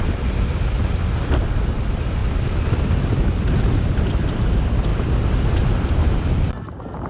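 Wind buffeting the camera microphone on a road bike riding at speed, a loud steady rumble. It cuts off suddenly near the end.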